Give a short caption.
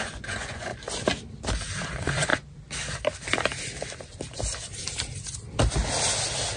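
Paper scraping and rustling as a glued paper insert is slid into an envelope pocket and pressed flat by hand, with a few soft handling knocks.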